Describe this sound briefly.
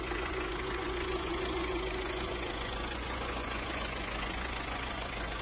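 Hyundai Terracan's 2.5-litre turbo-diesel engine idling steadily.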